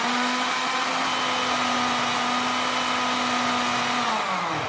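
Electric countertop blender running at a steady high speed, grinding coriander, mint and green chillies with a little water into a smooth paste. About four seconds in it is switched off and the motor's whine falls in pitch as it spins down.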